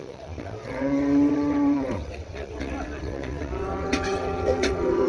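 Cattle mooing: one call of about a second, starting about a second in, then a longer call from about three seconds in that steps up in pitch partway through.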